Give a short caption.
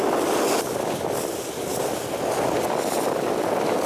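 Wind buffeting the microphone and water rushing and splashing past racing sailing catamarans, changing abruptly at cuts between shots.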